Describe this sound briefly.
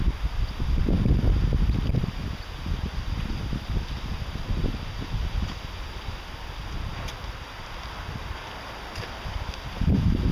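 A car bonnet slammed shut on a Vauxhall Corsa.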